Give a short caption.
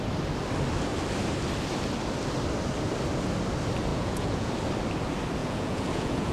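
Steady ocean surf washing, an even hiss that doesn't rise or break.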